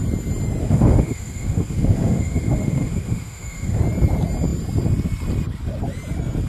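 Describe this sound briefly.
Radio-controlled Cat D5 bulldozer model's electric drive motors and gearboxes whining, the pitch wavering as it drives over the dirt.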